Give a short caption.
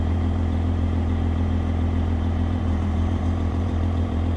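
Mercedes-Benz Actros diesel engine running steadily while powering the Hiab 40TM crane's hydraulics as the boom moves, with a faint high whine over the engine note.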